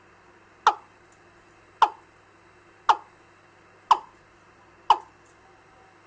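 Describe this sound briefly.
Recorded fowl lure call played through a bird-trapping amplifier and its loudspeaker.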